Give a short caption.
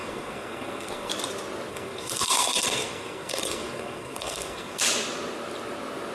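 Crisp snaps as pieces are broken off a giant kerupuk (Indonesian fried cracker), four sharp cracks.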